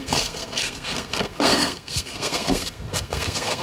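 Hands rummaging in a cardboard box, plastic playset parts scraping and rubbing against the cardboard, with a few light knocks, the loudest about one and a half seconds in.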